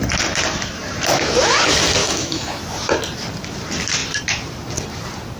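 Footsteps crunching and scraping over broken glass and debris: irregular sharp cracks in clusters, with a longer grinding scrape about a second in.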